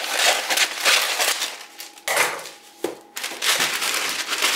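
A sheet of baking parchment crinkling and rustling as it is handled and cut to size with scissors, with a short lull about two and a half seconds in.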